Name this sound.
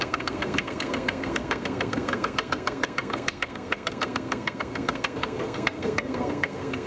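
knocking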